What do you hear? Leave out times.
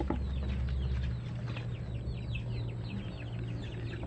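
Chickens.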